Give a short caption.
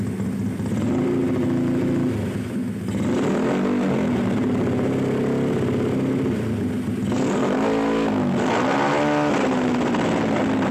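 Motorcycle engine with a modified, backfire-rigged exhaust, idling and being revved up and down again and again through an aftermarket silencer. Sharp pops come on several of the revs, the exhaust backfiring.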